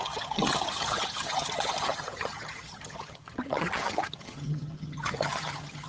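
A hooked speckled trout thrashing at the surface beside the boat as it is reeled in, throwing several sharp, irregular splashes over the hiss of choppy water.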